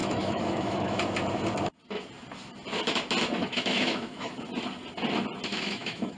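A steady machine hum for about two seconds, cut off abruptly. Then irregular soft crackling and hissing from water heating in a metal loaf pan on a hot plate.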